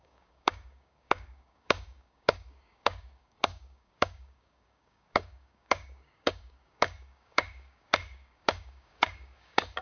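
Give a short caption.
Batoning: a wooden stick knocking on the spine of a Condor Bushcraft Parang, driving the blade down to split a piece of wood.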